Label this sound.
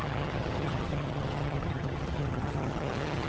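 wind noise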